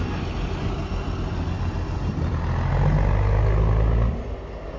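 Motor vehicle engine running with a low rumble. It grows louder and steadier about three seconds in, then drops back suddenly near the end, as if the throttle is eased off.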